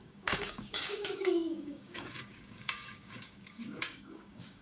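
A spoon clinking and scraping against a glass salad bowl as the salad is stirred, with several sharp clinks. There is a dull thump about half a second in, as the plastic dressing bottle is set down.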